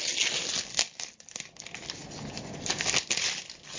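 Christmas wrapping paper torn and pulled off a hardback book, with crinkling and crackling, loudest in the first second and again near the end.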